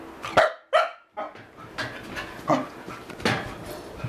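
Young Keeshond barking in several short, sharp barks, the loudest two close together about half a second in, then more spaced out.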